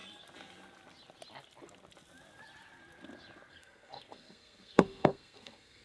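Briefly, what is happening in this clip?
Domestic farm fowl calling loudly several times.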